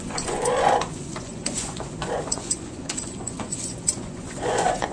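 Blue-fronted Amazon parrot bathing in a small stainless-steel cup: irregular light clicks and clinks of beak and feet against the metal, mixed with splashing water and the flutter of wet wings.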